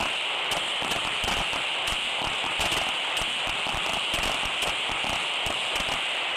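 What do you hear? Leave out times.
Several handguns firing rapidly at once along a firing line, the shots overlapping into a loud, near-continuous crackle of gunfire.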